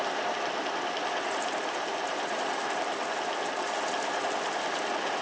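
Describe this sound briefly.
Milling machine spindle running while a shop-made two-inch, two-flute ball nose end mill plunges into aluminium: a loud, steady machine drone with hum tones and cutting noise.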